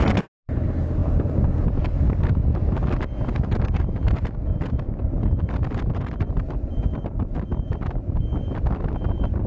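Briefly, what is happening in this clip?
Jet airliner engines roaring loud and steady during a takeoff, the roar heavy on the microphone.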